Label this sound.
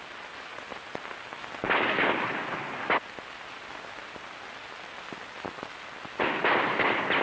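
film soundtrack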